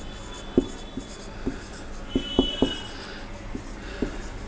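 Felt-tip marker writing on a whiteboard: irregular light taps and strokes of the tip on the board, with a brief squeak about two and a half seconds in.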